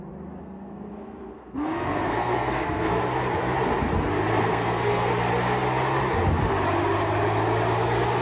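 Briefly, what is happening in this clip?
Ford Mustang GT's Coyote 5.0 V8 running through long-tube headers, an X- and H-pipe and no mufflers or resonators, revving and accelerating with its pitch rising and falling with the revs.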